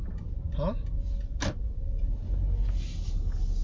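Car engine and tyres heard from inside the cabin as a low, steady rumble while the car rolls slowly, with a single sharp click about one and a half seconds in.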